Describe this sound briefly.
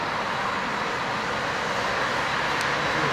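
Boeing 787-8 airliner's twin GEnx turbofan engines at takeoff thrust as the jet rotates and climbs away: a steady, even jet noise with no breaks.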